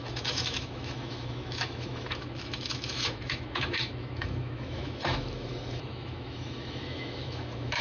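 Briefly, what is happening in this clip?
Hard plastic clicks and knocks from a laptop cooling pad being handled and adjusted.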